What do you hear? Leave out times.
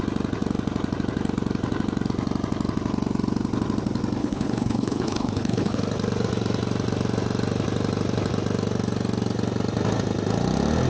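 Saito 125GK four-stroke model airplane engine running steadily.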